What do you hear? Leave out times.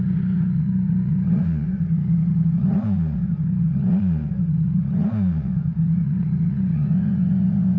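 2023 Yamaha XSR900's three-cylinder engine through an SC-Project exhaust, ridden at steady revs with a few brief dips.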